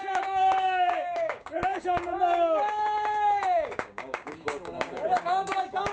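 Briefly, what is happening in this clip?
Men's voices shouting in long, drawn-out calls from the field.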